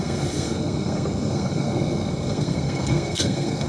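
Gas blowtorch flame hissing steadily as it heats a copper pipe tee joint for soldering, with a single sharp click a little over three seconds in.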